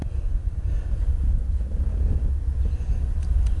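Wind buffeting the camcorder microphone: a steady low rumble, with a couple of faint clicks.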